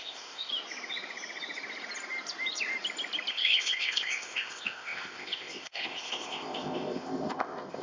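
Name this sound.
birds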